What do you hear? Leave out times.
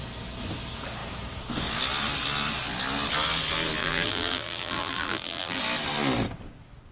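Cordless power driver running screws into a plastic under-tray panel.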